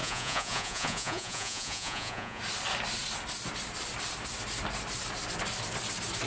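Chalk scraping on a small chalkboard in quick, repeated strokes, with a short pause about two seconds in.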